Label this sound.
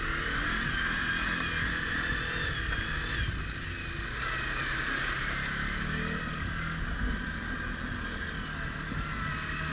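ATV engine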